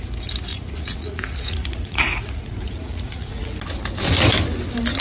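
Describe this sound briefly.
A bunch of metal keys jangling in a hand.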